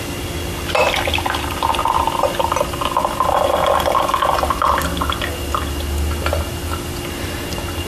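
Tea being poured from a porcelain gaiwan into a glass pitcher. A light click about half a second in, then a steady stream for about four seconds that tapers off into drips.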